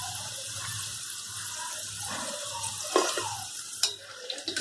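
Batter-coated egg pieces deep-frying in hot oil: a steady sizzle and fine crackle, with a sharp click a little after three and a half seconds in.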